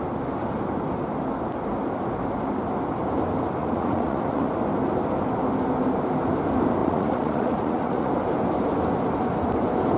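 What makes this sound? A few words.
road traffic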